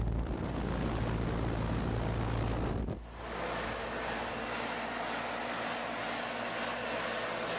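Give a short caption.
Goodman central air-conditioner condenser running: a steady rush of air from its fan over a low hum from the compressor.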